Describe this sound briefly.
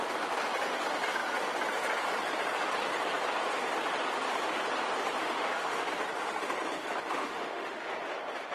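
Train passing at speed.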